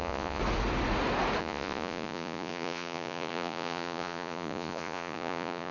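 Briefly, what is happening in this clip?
Ocean surf.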